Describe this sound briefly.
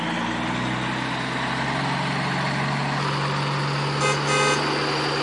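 A run of vehicle sounds.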